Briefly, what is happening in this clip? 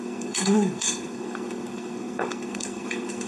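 A fork and plate clinking: about five sharp, short clicks.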